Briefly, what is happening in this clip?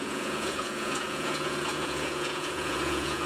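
An engine revved up several times, each rev a rising whine.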